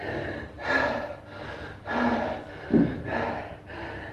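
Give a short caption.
A man panting hard after a CrossFit workout.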